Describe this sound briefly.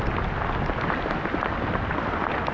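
Rain falling steadily.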